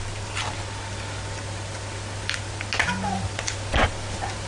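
A few sharp plastic clicks and crinkles as a small plastic sauce cup and its wrapping are handled, with a dull knock about four seconds in, over a steady low hum.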